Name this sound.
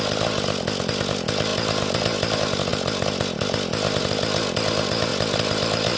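tiller engine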